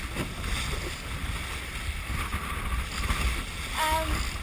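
Steady wind rumble on the microphone over water rushing along the hull of a sailboat under way. There is a brief voice a little after three and a half seconds in.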